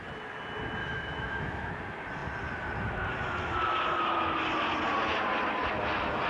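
F-15 Eagle jet engines running loud, with a whine that slowly falls in pitch while the overall noise swells about three and a half seconds in. The jet is on the foamed runway in an emergency landing with its left main gear collapsed.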